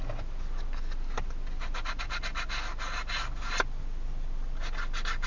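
Sandpaper rubbed quickly back and forth on the edge of a thin plywood kit piece, smoothing off where it was pressed out of the sheet. The rapid scratching comes in two spells, about two seconds in and again near the end.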